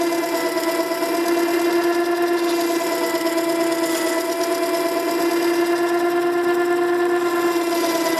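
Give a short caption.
Makita 9820 electric water stone running with a steady hum while a chisel is ground freehand on its coarse wet wheel, the steel scraping against the stone under a hiss throughout.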